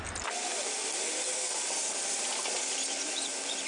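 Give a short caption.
Stream of water pouring from a garden hose into a vat of water, a steady splashing hiss.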